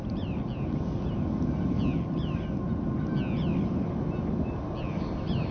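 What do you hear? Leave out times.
A steady low outdoor rumble with a bird calling over it again and again.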